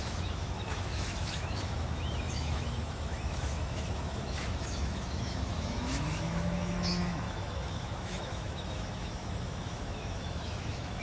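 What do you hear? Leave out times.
Hand hoe chopping and scraping in loose soil to draw planting furrows, heard as occasional soft knocks over a steady outdoor background noise.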